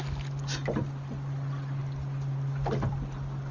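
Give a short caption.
Steady low hum of the boat's engine, with water slapping and splashing against the hull and a few short knocks on deck.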